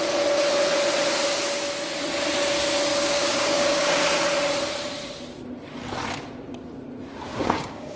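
Rotary floor-scrubbing machine running with a steady motor hum as it scrubs a soapy rug. About five and a half seconds in it gives way to separate wet swishes of a long-handled brush scrubbing the foamy rug, with water splashing near the end.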